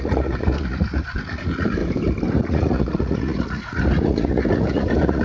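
Wind buffeting the microphone on a small open boat at sea, with water washing around the hull.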